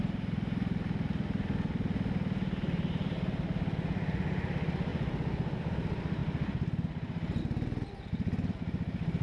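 Go-kart engine running hard under the driver, a steady buzzing drone, with a short drop in level a little after seven and a half seconds in before it picks up again.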